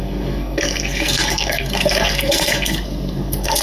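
Cooked carrot chunks and their liquid tipped from a glass bowl into a plastic blender jug of orange juice, splashing and plopping in a few irregular bursts, loudest about two and a half seconds in.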